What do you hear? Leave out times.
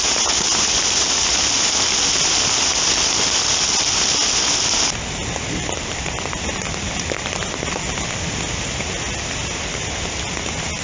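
Steady rain falling on woodland and on a tarp and tent: an even hiss with scattered drips.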